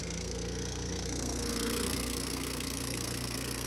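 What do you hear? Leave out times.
The single-cylinder four-stroke GX200-clone engine of a longtail surface-drive boat motor runs steadily at speed under load.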